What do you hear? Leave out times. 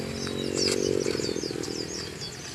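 Rapid, continuous chirping of small birds over a rural outdoor background.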